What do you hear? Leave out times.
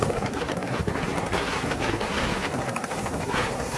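Bell 206-series turbine helicopter running on the ground with its main rotor turning.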